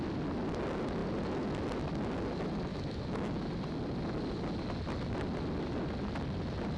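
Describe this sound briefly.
Wind rushing over the microphone of a camera mounted on a moving motorcycle, with the bike's engine running steadily underneath.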